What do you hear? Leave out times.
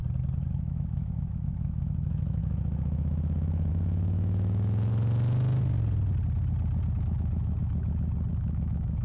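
Harley-Davidson Softail's 124-cubic-inch S&S Evo V-twin running under way.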